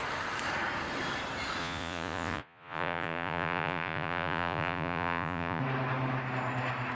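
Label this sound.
engine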